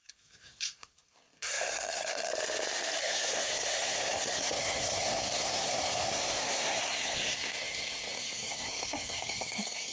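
A drink can clicks open about half a second in, then carbonated soda is poured into a glass with a dense, steady fizz that starts suddenly and slowly dies down over the last few seconds.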